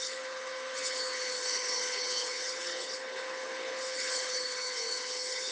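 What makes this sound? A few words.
table saw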